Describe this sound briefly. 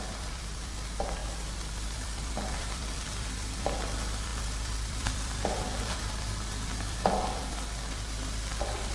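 Outdoor ambience of a low, uneven rumble with a couple of short bird calls.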